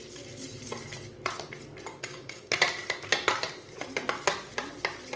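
A metal spoon beats raw eggs in a stainless steel bowl, clinking and scraping against the metal. It starts soft, then about a second in it turns into quick, even clinks at roughly four strokes a second.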